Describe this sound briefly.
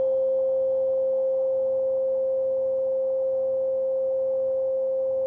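A Solfeggio-set tuning fork rings one steady pure tone after being struck.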